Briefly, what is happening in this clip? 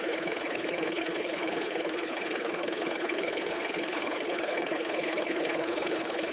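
A steady machine-like hum and hiss that never changes, with two steady tones running through it.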